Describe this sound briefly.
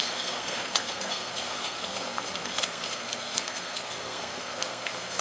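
Juvenile North American porcupine chewing pieces of carrot.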